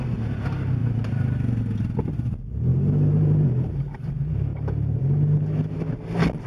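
Off-road SUV's engine heard from inside the cabin, revving up and easing off again several times as it crawls over a dirt mound. A sharp knock comes about six seconds in as the vehicle lurches over the crest.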